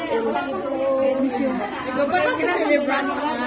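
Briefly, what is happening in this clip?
Chatter of several people talking at once, voices overlapping.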